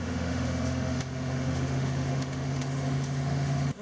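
Caterpillar 330D hydraulic excavator's diesel engine running steadily and loud while its grapple works a whole tree with its root wad, with scattered sharp cracks of breaking wood.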